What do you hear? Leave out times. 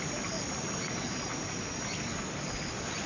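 Steady chorus of singing insects.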